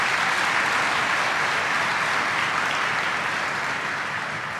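Large audience applauding steadily, tapering off near the end.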